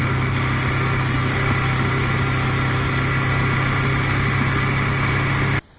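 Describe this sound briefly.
Vehicle engine running at a steady drone while driving over a rough forest dirt trail.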